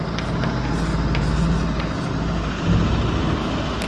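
A steady low rumble, like an engine running, with a few light taps of chalk on a blackboard as words are written.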